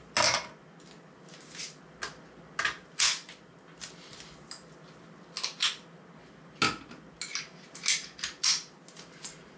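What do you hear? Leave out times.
Irregular sharp clicks and knocks of metal camera-support hardware being handled: quick-release plates and clamps snapping onto and off tripod heads, and parts being set down, over a low steady hum.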